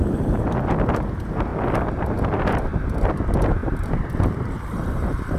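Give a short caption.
Wind buffeting the microphone of a camera mounted on a moving road bike: a loud, gusty rumble.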